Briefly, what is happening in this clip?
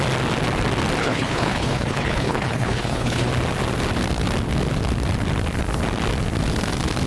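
Steady drone of a DJI F550 hexacopter's six electric motors and propellers, picked up by the camera riding on the craft, with wind buffeting the microphone.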